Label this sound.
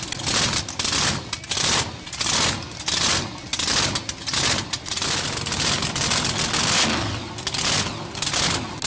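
car engine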